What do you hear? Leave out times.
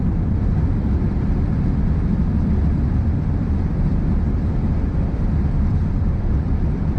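Loud, steady cabin rumble of an Airbus A350-900 on its take-off run, its Rolls-Royce Trent XWB engines at take-off thrust, heard from a seat behind the wing.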